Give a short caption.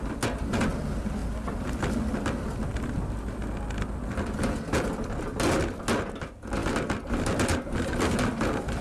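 Homemade electric lawn tractor setting off and driving over a rough yard: a couple of clicks.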